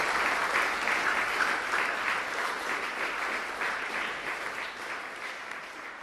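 Audience applauding with dense, steady clapping that gradually fades away.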